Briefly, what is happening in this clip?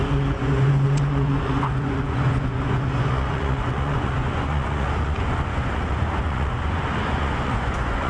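A car's engine idling close by under steady traffic noise, with a low hum that holds through the whole stretch.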